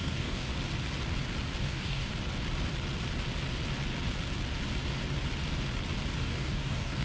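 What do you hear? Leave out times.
Heavy rain hitting a car's windshield and roof while driving at highway speed, heard from inside the cabin, over steady tyre and road noise and the low drone of the engine.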